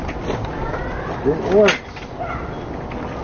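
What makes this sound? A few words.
voice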